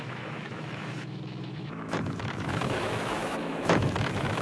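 Battle sound of explosions: a continuous low rumble with two sharp bangs, one about two seconds in and a louder one near the end.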